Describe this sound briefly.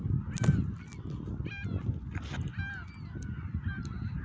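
A large flock of Canada geese honking continuously, many calls overlapping one another.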